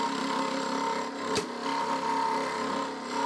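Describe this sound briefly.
Bench scroll saw running, its thin blade stroking up and down through melamine board during interior cuts: a steady motor hum with a fast rhythmic chatter.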